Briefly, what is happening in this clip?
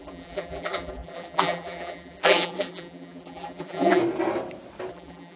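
Handling noise from a key telephone system's cabinet being shifted and tipped on a steel workbench: a series of irregular knocks and clatters, some with a short ring.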